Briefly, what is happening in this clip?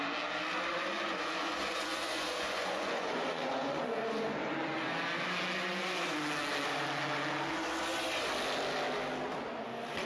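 IMSA sports-prototype and GT race car engines at speed on a street circuit, their note rising and falling as the cars accelerate, brake and pass.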